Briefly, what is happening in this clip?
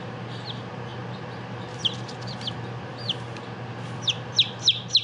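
Five-day-old chicks peeping.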